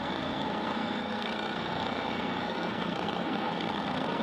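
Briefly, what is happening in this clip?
Food processor motor running steadily, its blade churning crumbly pasta dough that is still too dry to gather into a ball around the blade.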